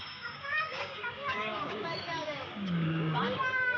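Several men's voices talking and calling out over each other, lively and overlapping, with one voice holding a long low call about three seconds in.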